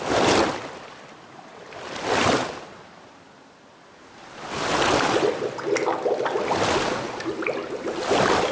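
Surf waves washing in, swelling and ebbing about every two seconds, with a longer stretch of steady washing in the second half and a faint hum under it.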